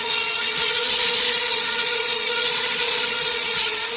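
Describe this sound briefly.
Flexible-shaft rotary carving tool running at high speed with a steady whine, as the burr cuts into wood.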